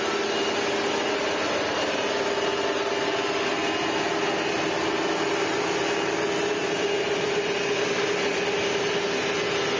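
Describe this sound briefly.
Passenger riverboat's engine running steadily while under way, an even mechanical hum.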